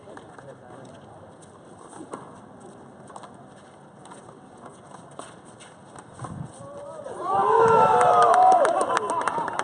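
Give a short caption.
Voices of handball players and onlookers calling out on an outdoor court.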